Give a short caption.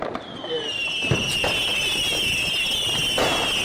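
Aerial fireworks going off.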